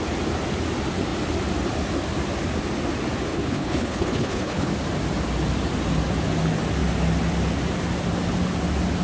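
Rainforest creek in flood, rushing and cascading over mossy boulders in a steady roar of water.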